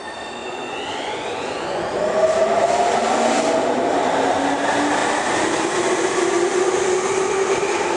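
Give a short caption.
Tobu 30000 series electric train pulling out of an underground station. Its motor whine rises in pitch as it accelerates.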